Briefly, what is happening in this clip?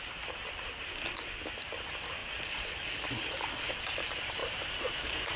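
Steady chorus of crickets and other insects, a high even buzz.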